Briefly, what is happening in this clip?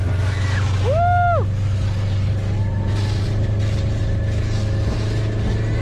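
Utility vehicle's engine running with a steady low drone while towing a sled over snow.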